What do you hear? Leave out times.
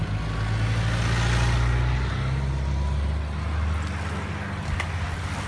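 Motor vehicle engines: a steady low engine hum.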